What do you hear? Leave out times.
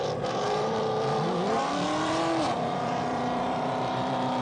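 Mazda RX-7 FD's 20B three-rotor rotary engine revving up and down again and again through a burnout, tires spinning on the wet track.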